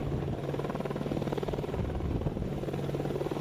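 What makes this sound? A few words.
helicopter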